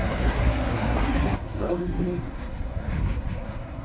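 Steady low rumbling noise in a moving Ferris wheel gondola, which drops off abruptly about one and a half seconds in and continues more quietly. A voice says 'mètres' just after the drop.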